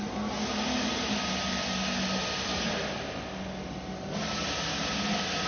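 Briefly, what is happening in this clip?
A machine running steadily with a low hum and a hiss.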